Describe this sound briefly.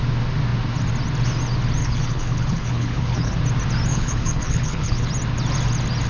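A steady low hum.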